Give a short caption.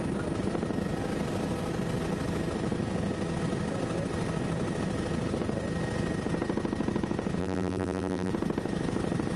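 Helicopter in flight, heard from inside the cabin: a loud, steady engine and rotor roar with a rapid blade chop and a steady high whine.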